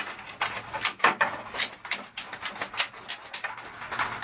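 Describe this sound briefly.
Wooden boards and ripped offcut strips being handled on a table saw and workbench: scattered knocks, clacks and scrapes of wood on wood and on the saw table.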